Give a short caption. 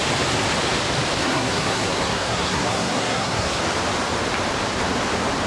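Waterfall pouring onto rock: a steady, loud rush of falling water.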